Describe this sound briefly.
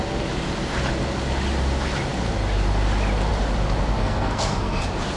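City street noise heard while walking.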